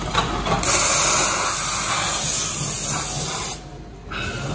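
Vertical CNC V-groover's cutting tool scraping a V-groove along a metal sheet: a steady, high hiss that starts about a second in, runs for about three seconds and cuts off abruptly.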